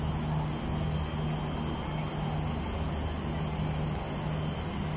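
A steady low engine-like drone at an even pitch, swelling slightly, with a high, even insect buzz above it.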